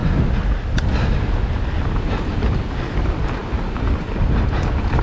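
Strong wind buffeting the microphone, a dense rough rumble while riding a mountain bike down a forest trail, with a few sharp clicks, one about half a second in.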